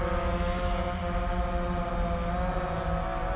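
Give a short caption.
DJI Phantom 4 quadcopter's propellers whining as it hovers and manoeuvres, the pitch of the whine wavering as the motors correct against the wind.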